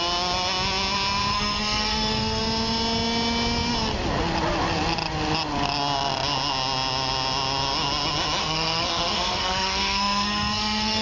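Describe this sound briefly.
Parilla two-stroke kart engine at racing speed, recorded on board.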